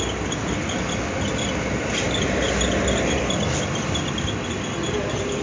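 Homemade 12-volt DC washing machine running: a steady whirring noise from its DC motor and tub, with a faint, rapid high ticking over it.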